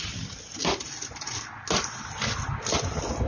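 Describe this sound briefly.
Plastic packing straps around a cardboard shipping box snapping as they are cut free.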